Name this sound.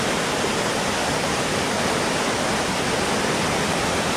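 river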